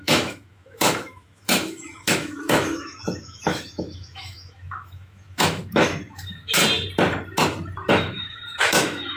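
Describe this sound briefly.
Butcher's cleaver chopping a rooster into pieces on a wooden stump block.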